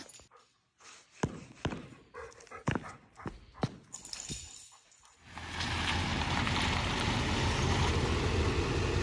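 A dog moving about a concrete shop floor, with scattered clicks and a few sharp knocks. About five seconds in, a steady low rumbling noise takes over.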